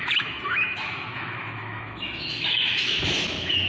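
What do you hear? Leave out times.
Budgerigar chicks in a nest box giving hungry begging calls.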